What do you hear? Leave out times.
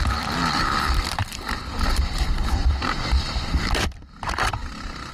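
Racing quad's engine revving up and down as it is ridden hard over a bumpy dirt track, heard from a camera mounted on the quad, with sharp knocks and rattles from the bumps.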